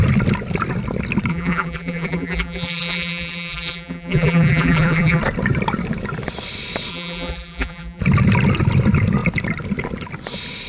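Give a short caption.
Scuba regulator breathing underwater: a short hissing inhale.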